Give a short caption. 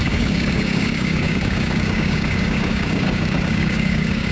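A racing go-kart's small engine running close to the microphone as the kart laps the track, its note holding fairly steady throughout.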